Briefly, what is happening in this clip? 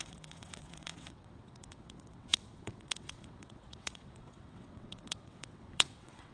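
Wood campfire crackling.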